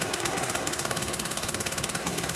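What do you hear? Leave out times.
A Mountfield Emperor petrol lawnmower engine, not run for years, pull-started.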